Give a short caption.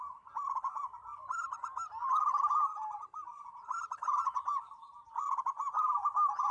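Several zebra doves (perkutut) cooing at once in overlapping staccato phrases, a dense, unbroken chorus, with faint high chirps above it.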